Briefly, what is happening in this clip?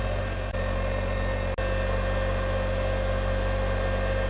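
Hujia MMA-250 inverter stick welder switched on and idling, its cooling fan running at full speed with a steady whine over a low electrical hum.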